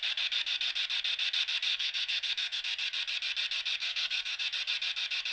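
Spirit box sweeping through radio stations: hissing static chopped into rapid, even pulses, about eight a second, with no voice coming through. It cuts off suddenly near the end.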